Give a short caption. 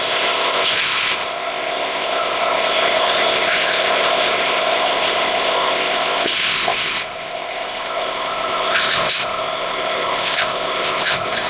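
MIG welder arc-welding steel square tube.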